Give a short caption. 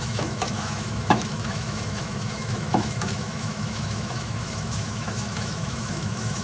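Ginger, garlic, pandan and curry leaves sizzling in hot oil in a non-stick frying pan, stirred with a spatula. A few sharp clicks come from the spatula knocking against the pan.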